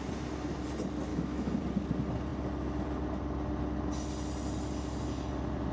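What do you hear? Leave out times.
Class 153 diesel railcar moving slowly, its underfloor diesel engine running, with a few brief squeals from the wheels on the rails.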